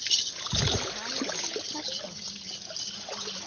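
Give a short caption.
Shallow water splashing and trickling as hands and a bamboo-rimmed hand net are worked through weedy water.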